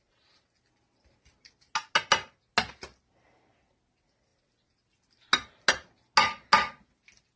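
Metal serving spoon knocking sharply against cookware while noodles are scooped and dropped into a glass baking dish: a run of about four knocks a little over one and a half seconds in, and another run of about four near five and a half seconds in.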